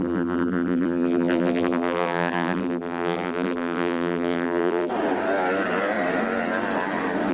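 Motocross bikes of the MX2 class, 250cc four-stroke engines, racing over a dirt track. The engine notes rise and fall repeatedly as the riders work the throttle and shift through turns and jumps.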